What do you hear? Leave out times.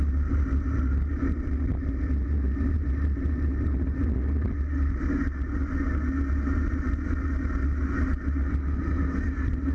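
Wind rushing over the microphone of a bicycle-mounted camera on a fast road descent: a loud, steady rumble with a hiss of the road passing under the tyres.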